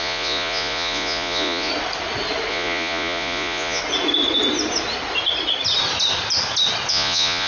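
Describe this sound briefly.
Woodland birdsong: several small birds chirping and singing over a faint outdoor background.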